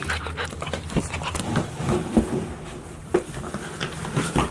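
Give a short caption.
Ten-week-old golden retriever puppies playing rough, with short growls and barks among knocks and scrapes of paws and bodies on a cardboard tube and the floor.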